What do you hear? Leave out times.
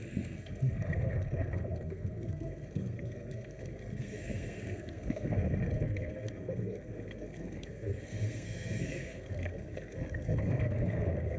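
Underwater water noise picked up through an action camera's waterproof housing: a steady low rushing.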